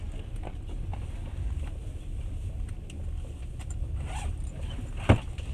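Steady low rumble of a moving passenger train heard from inside the carriage, with scattered light clicks and one sharp knock about five seconds in.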